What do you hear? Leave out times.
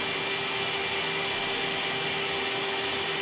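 Electric vacuum cleaner running without a break: a steady rush of air with a constant hum underneath.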